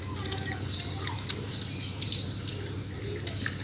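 A puppy lapping water from a plastic container: faint, irregular wet clicks and small splashes.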